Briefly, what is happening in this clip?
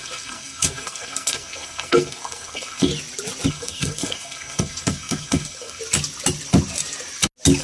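Water trickling and splashing, with many irregular knocks and clinks.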